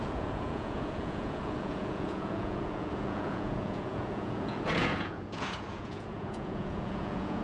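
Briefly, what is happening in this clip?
Hydraulic grapple loader working a scrap-metal pile: its engine and hydraulic pump run steadily throughout.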